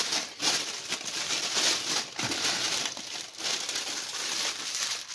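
Clear plastic oven roasting bag crinkling and rustling as it is handled and squeezed, a run of rustles with short breaks.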